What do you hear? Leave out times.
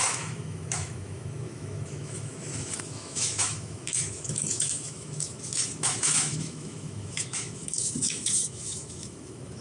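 Cookies-and-cream ice cream being eaten with a plastic spoon from a bowl: a series of short scrapes and crunches, over a steady low hum.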